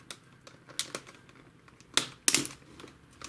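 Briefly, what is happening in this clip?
Scattered clicks and snaps as a plastic card pries a laptop keyboard out of its frame, its plastic latches popping free one by one.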